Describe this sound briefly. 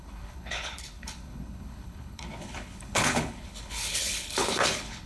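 Small tools and parts being handled on a rod-building workbench: light rustling, a sharp knock, a brief hiss-like rustle.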